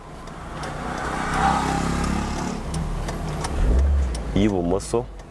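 A small car going by, its engine and tyre noise swelling and then fading over a few seconds, with a deeper rumble about three and a half seconds in.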